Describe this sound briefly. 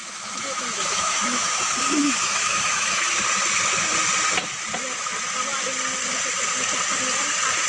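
Running water from a small forest stream, a steady rushing splash with a constant high-pitched drone over it. The sound jumps abruptly several times as one clip gives way to the next.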